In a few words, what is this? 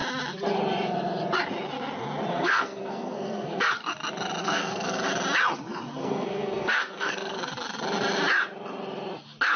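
dog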